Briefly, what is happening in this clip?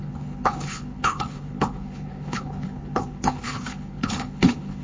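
Metal spoon stirring a wet mix of sliced lemongrass, shallots and chilies in a stainless steel bowl.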